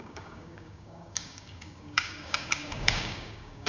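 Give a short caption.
Socket wrench on an extension loosening the bolts of a motorcycle's rear brake caliper.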